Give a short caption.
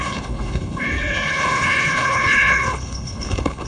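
Feral tabby cat meowing loud and repeatedly at a person for attention.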